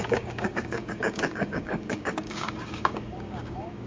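A thin disposable plastic cup crackling as it is squeezed and crumpled in a hand: a quick run of sharp crinkles, loudest at first and thinning out after about three seconds.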